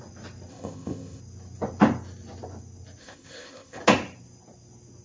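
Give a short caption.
A handful of sharp plastic clicks and knocks as trim clips and a rubber seal are worked loose under a car's hood.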